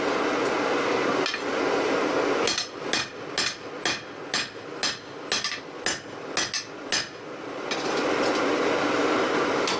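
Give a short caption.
Hand hammer striking hot steel on an anvil while forging a knife blank.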